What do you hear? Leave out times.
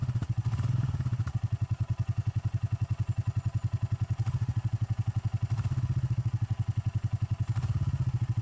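Royal Enfield Classic 350's single-cylinder engine running at idle through its stock exhaust, fitted with the original air filter.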